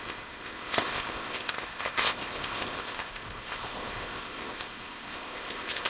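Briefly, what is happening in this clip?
Firewood burning in a campfire grill: a steady hiss with scattered crackles and a few sharp pops.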